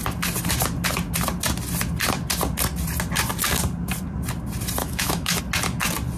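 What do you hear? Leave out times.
Tarot deck being shuffled by hand.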